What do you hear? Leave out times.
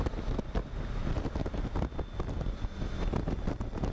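Heavy wind buffeting on the microphone of a Triumph Tiger three-cylinder motorcycle cruising at highway speed in sixth gear, with the engine running steadily underneath.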